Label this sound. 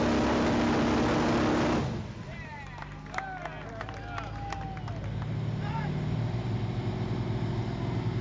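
fire hose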